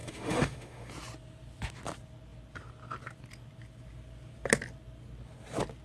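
Handling noises from a board book and its plastic pull-back ladybird toy: a handful of separate soft clicks and knocks with light rustling, the sharpest about three-quarters of the way through.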